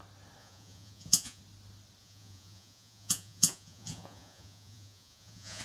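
A few sharp clicks from the small tactile push button on a Parkside 20 V battery's LED circuit board being pressed and moved, two of them close together about halfway. The button makes only intermittent contact, so the charge LEDs light only sometimes, a fault the owner puts down to dust inside the button or a break in the circuit board.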